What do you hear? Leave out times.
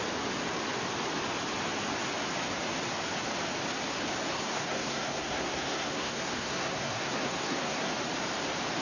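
A rain-swollen creek in flood rushing over and between large boulders in a steady, loud churn of white water.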